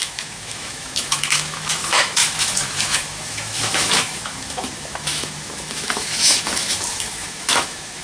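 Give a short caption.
Paper sign being handled and moved close to the microphone: irregular crackling and rustling of paper.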